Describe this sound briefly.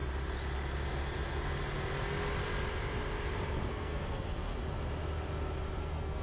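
Motorbike engine running steadily while riding along a road in traffic, with road noise throughout.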